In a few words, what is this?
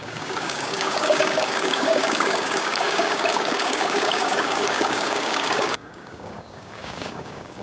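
water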